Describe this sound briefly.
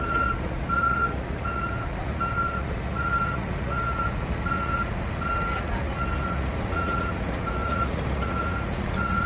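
Reversing alarms beeping over a heavy truck's engine running at low speed.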